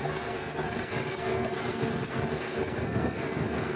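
Steady drone of running machinery with a constant hum-like tone over rough noise.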